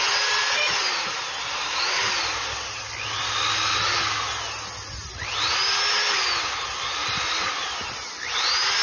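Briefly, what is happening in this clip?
Corded electric drill boring holes in a plastic jug, run in short trigger bursts in which the motor's pitch rises and falls with each squeeze.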